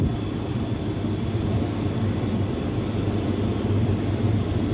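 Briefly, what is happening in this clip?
Steady mechanical hum and rumble of running machinery.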